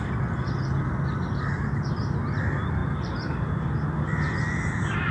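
Birds calling over and over, with crows cawing among them, over a steady low rumble.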